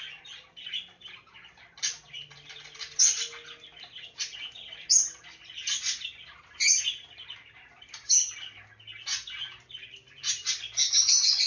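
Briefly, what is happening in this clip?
Parrotlet giving many short, high chirps, mixed with quick scratchy clicks of its feet on a clear plastic saucer-style exercise wheel.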